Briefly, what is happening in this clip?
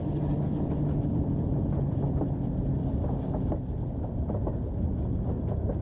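A Class 42 Warship diesel-hydraulic locomotive's Maybach engines running as it hauls the train, heard from a coach window, with coach wheels clicking over rail joints.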